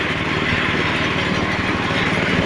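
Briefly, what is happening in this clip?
Feed milling machine driven by a small engine, running steadily with a continuous mechanical noise.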